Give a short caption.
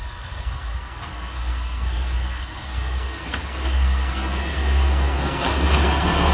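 British Rail Class 101 diesel multiple unit approaching and running past close by: a low diesel drone grows louder.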